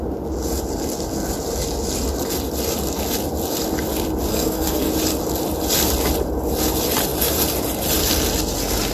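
A moose chewing and pulling at leafy birch twigs from a birch broom: a continuous run of crunching and leaf rustling.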